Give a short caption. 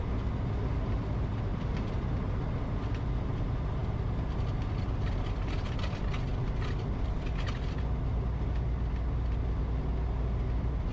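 Semi-truck's diesel engine and tyres droning steadily at highway cruising speed, heard from inside the cab, with a few faint clicks.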